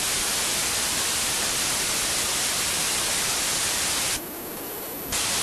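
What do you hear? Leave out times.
Loud, steady static hiss, strongest in the high end, from a corrupted recording's broken audio track.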